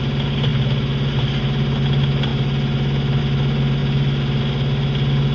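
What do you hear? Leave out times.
Sailboat's engine running steadily at a constant speed, a low even drone.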